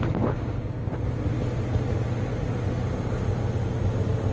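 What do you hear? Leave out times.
Steady low rumble and hiss of a night rainstorm outdoors.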